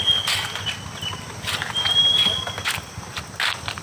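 Metal ladle stirring and scraping vegetables in an aluminium kadhai: a few faint, irregular scrapes and knocks against the pan.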